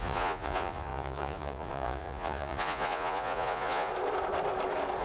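Toy car pushed by hand across a tile floor, its wheels rolling with a steady rough noise full of small clicks; a low rumble underneath fades out about halfway through.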